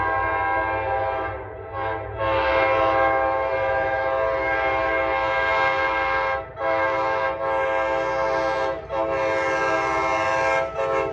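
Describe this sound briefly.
NJ Transit locomotive's chord horn blowing a drawn-out series of blasts.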